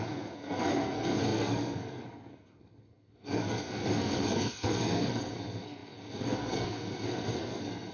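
Homemade copper-coil alcohol stove burning with a large flame, giving a loud, rough rushing noise that surges. The noise drops away briefly about three seconds in and comes back abruptly, with a single sharp click a little later.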